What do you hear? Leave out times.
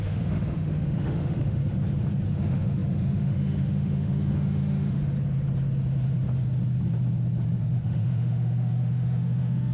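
Dirt-track crate race car's V8 engine running, heard from inside the cockpit.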